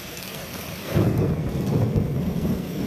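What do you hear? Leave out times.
Heavy rain pouring steadily in a thunderstorm.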